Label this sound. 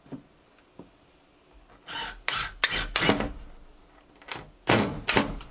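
cordless drill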